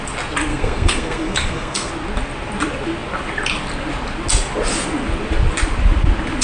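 Close-up chewing and wet mouth smacks of a person eating rice and boiled chicken by hand, irregular clicks with a sharper smack about four and a half seconds in.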